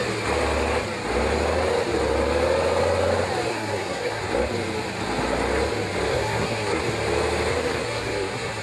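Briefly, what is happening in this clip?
Praga V3S trial truck's engine working hard under load, revving up and down repeatedly as the truck crawls through deep ruts.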